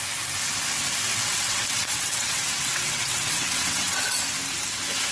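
Beef, spices and chili powder frying in a nonstick pan: a steady sizzling hiss. Two sharp clicks come about four seconds in.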